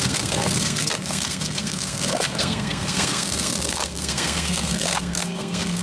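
Wet sand-cement clumps crumbled by hand into shallow water: a dense, irregular gritty crunching and crackling of many small clicks as the chunks break apart.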